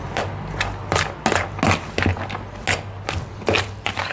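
Fork stirring a tub of moist grated carrot and shredded vegetables, clicking and scraping against the plastic tub in an irregular series of sharp ticks, about two to three a second.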